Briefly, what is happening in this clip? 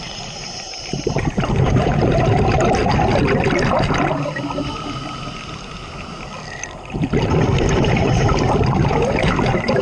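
A scuba diver's regulator, heard underwater.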